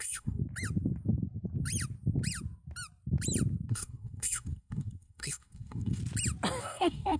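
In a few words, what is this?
squeaky toy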